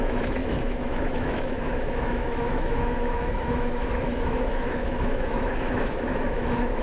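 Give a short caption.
Mountain bike rolling steadily over a dirt track: a continuous drone of tyres on the dirt, with a steady hum in it, and wind rumbling on the microphone.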